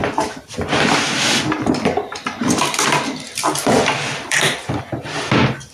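Handling noise from opening a hard-sided projector carrying case: a knock as the case is unfastened, rubbing and scraping as it is worked open, then several sharp knocks near the end as the lid swings down and lands flat on the table.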